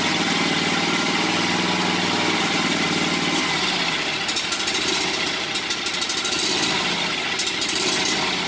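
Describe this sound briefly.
Kawasaki engine of a Gravely Pro 1336 walk-behind mower running at idle on a newly fitted carburettor.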